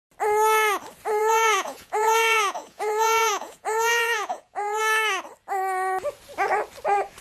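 Newborn baby crying: a run of loud, even wails about one a second, breaking into shorter, choppier cries near the end.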